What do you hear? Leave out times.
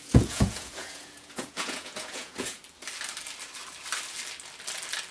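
Bubble wrap and cardboard crinkling and rustling as a wrapped chainsaw is lifted out of its shipping box.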